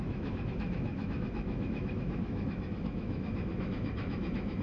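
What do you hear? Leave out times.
A large engine running steadily at constant power: a low rumble with a steady high whine over it.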